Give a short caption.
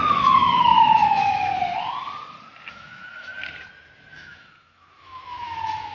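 A siren wailing.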